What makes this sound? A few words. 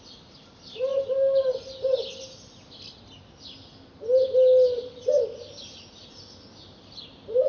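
collared dove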